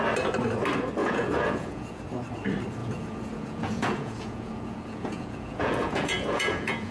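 Wooden spatula stirring and knocking against a small stainless-steel saucepan as sugar is toasted over a gas flame for barbecue sauce. Scattered knocks and scrapes, with a quicker run of knocks near the end.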